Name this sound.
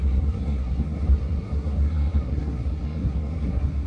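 city ambience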